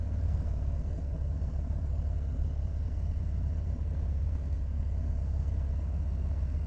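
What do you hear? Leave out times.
Harley-Davidson Low Rider S's V-twin engine running steadily, a constant deep rumble.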